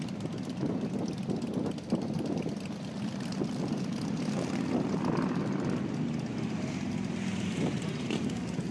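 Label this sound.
motorcycle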